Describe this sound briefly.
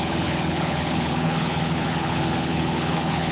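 A single-engine light aircraft's piston engine and propeller drone steadily in flight, heard from inside the cockpit.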